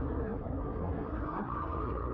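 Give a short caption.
A vehicle running on the road: a steady low rumble of engine, tyres and wind.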